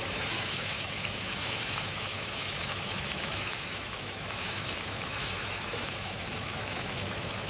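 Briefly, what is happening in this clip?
Meat and chilli paste sizzling steadily in hot oil in a wok while being stirred with a wooden spatula.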